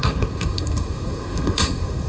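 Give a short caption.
Lock pick working the pin stack of an Assa Ruko cylinder lock: faint irregular tiny clicks and light scratching as the pins are lifted against tension. The clicks come as the pins ride over the shelf-like edges of the Ruko's pins, which the picker reads as small bits of progress.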